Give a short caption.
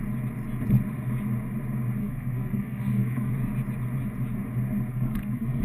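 Steady engine and road noise heard inside a car's cabin while driving at highway speed, with a couple of brief knocks along the way.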